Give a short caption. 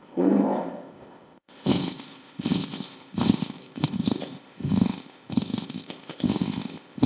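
A tom cat (male domestic cat) purring steadily.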